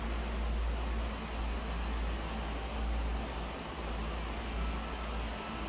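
Wind buffeting the microphone: a steady low rumble that swells and dips, with an even hiss over it.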